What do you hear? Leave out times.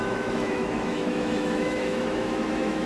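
New TYM compact tractor's diesel engine running steadily as the tractor drives along.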